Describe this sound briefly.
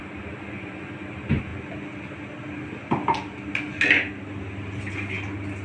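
Stainless steel tumblers and bowls clinking and clattering as they are handled and set down on a kitchen counter, in irregular clusters of metallic knocks with a short ring.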